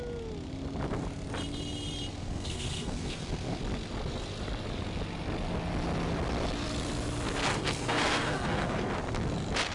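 Motorcycle engine running at road speed, with wind buffeting the microphone. Two short high beeps come about two and three seconds in, and a truck passes close alongside in the second half.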